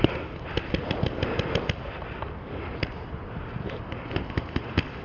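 Paintball markers firing in irregular sharp pops, quick and frequent in the first couple of seconds and then more scattered, with one louder shot about five seconds in, over a steady background hiss.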